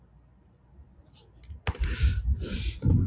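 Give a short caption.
Scattered clicks of a computer keyboard and mouse as a command is typed and a file path is selected and pasted.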